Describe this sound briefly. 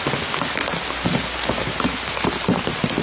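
Steady rain falling on leaves and reeds, with many close, quick drop hits.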